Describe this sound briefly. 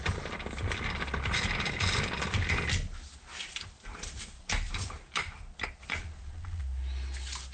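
Knocks and clinks of a rusty three-jaw lathe chuck and metal tools being handled and probed on a workbench.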